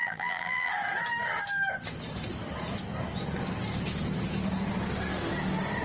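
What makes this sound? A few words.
rooster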